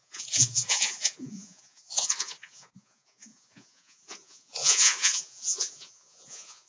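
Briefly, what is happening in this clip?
Paper pages being leafed through and rustled by hand, in several irregular bursts of crinkling, as if searching for a passage in a Bible.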